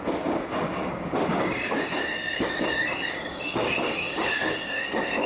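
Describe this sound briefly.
Iyo Railway 610 series electric train heard from inside the passenger car, its wheels clicking over rail joints at low speed.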